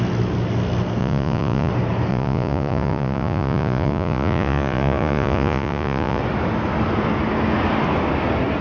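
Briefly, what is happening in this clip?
Jet engines of a Boeing 777 airliner on final approach, growing closer: a loud, steady rushing jet noise with whining tones that slowly glide in pitch as it nears.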